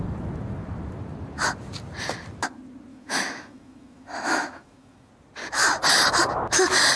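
A low rumble dies away, then a girl gasps and breathes sharply several times. Near the end comes a quicker, louder run of sharp sounds. It is anime voice acting for a startled, out-of-breath character.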